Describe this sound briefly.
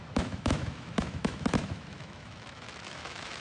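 Aerial fireworks going off overhead.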